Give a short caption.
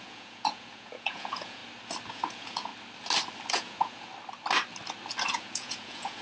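Trading card boxes, packs and cards being handled on a desk: scattered light clicks, taps and rustles at irregular intervals.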